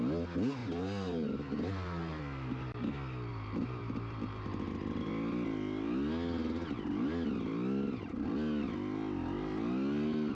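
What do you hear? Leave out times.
2002 Gas Gas EC 300 two-stroke single-cylinder enduro motorcycle engine, revving up and down over and over as the throttle is worked.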